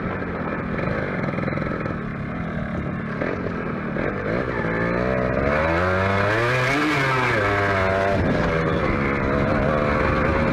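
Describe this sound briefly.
Suzuki Shogun motorcycle engine running as it is ridden over a rough dirt track, its pitch rising and falling with the throttle.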